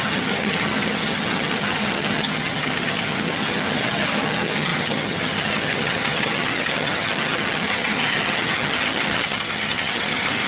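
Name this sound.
model train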